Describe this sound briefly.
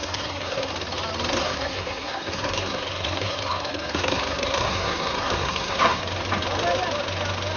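Modified Belarus tractor's diesel engine working under load as it tries to pull a stuck, loaded trolley.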